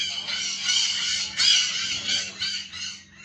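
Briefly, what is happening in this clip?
High-pitched wild animal calls.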